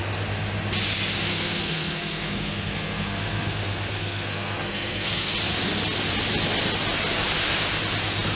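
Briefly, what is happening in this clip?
Factory background noise.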